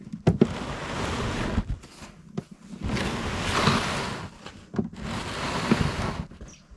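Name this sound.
sled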